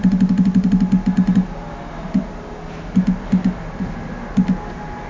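Computer mouse clicking: a quick, even run of about ten clicks a second for some two seconds while scrolling through a file list, then a few scattered single and double clicks as a file is selected.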